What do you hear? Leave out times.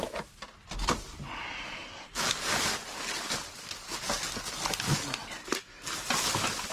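Rubbish bags being dragged out and rummaged through: plastic crinkling and rustling throughout, with many short knocks and the clink of cans and glass bottles.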